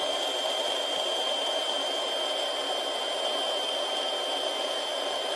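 DeWalt cordless blower running steadily, blowing air through a hose attached to its nozzle: a high, even whine over rushing air.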